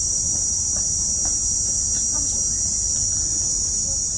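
Steady, high-pitched drone of insects shrilling in dry woodland, unbroken and even in level.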